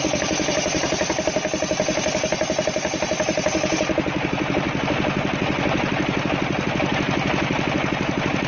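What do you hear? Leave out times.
Homemade table circular saw running steadily as its blade rips a coconut-palm log lengthwise.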